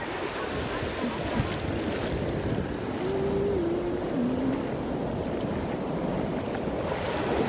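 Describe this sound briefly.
Ocean surf breaking and washing in over the shallows, with faint voices calling out now and then.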